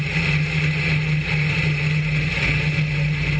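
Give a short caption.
Brisca F1 stock car's V8 engine running, heard loud and close from a camera mounted on the car's bodywork, as a steady drone that hardly changes pitch.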